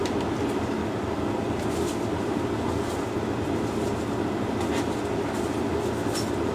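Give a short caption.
Hoover Link X Care HLX C10DRGR condenser tumble dryer running a Rapid 45 drying cycle: a steady rumble of the turning drum and fan, with occasional sharp clicks.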